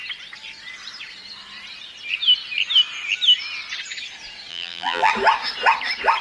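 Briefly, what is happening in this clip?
Birds chirping, many short high calls overlapping.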